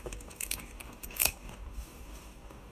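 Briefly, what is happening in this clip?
A person chewing and crunching a mouthful of fresh, crisp phak kradon leaves, close to a clip-on microphone, with scattered small crunches.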